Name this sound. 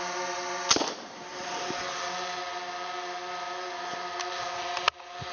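rifle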